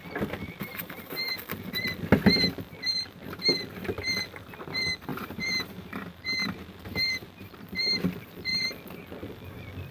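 Week-old quail chicks peeping: a steady run of short, high peeps, about two a second, that stops near the end. Under it is soft rustling and pecking in straw.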